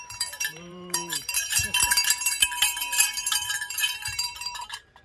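Metallic ringing and jingling, many small ringing tones over dense clicks, thickening about two seconds in and stopping sharply near the end. A short, low, falling tone sounds about a second in.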